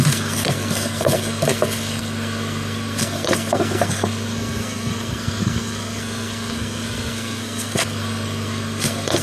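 Scattered light clicks and knocks of things being handled, in small clusters with the loudest about three and a half seconds in and again near the end, over a steady low hum.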